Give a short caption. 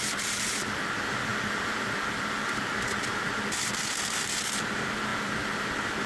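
Electric arc welding on steel.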